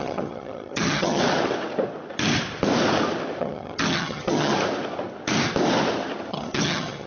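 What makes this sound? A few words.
firework cake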